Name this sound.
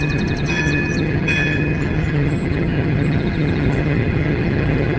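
train horn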